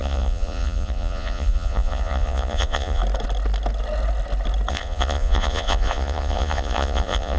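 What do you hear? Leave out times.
Mountain bike riding down a dirt singletrack: wind buffeting the camera microphone as a steady low rumble, over tyre noise on the trail and frequent clicks and knocks from the bike rattling over roots and stones.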